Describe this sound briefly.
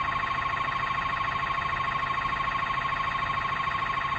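A loud, steady, unbroken high-pitched tone with a low hum beneath it, not changing in pitch or level.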